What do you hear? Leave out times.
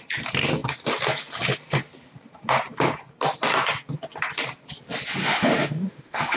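A 19-20 Upper Deck SP Authentic hockey hobby box being torn open by hand and its wrapped card packs pulled out: irregular crinkling, rustling and tearing of cardboard and pack wrappers.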